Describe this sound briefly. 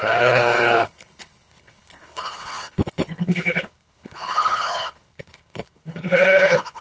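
Sheep bleating.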